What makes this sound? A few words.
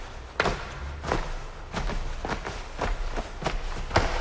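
footsteps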